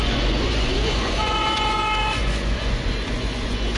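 A vehicle horn honks once, a steady tone lasting about a second that starts about one and a half seconds in. It sounds over a steady low rumble of road traffic.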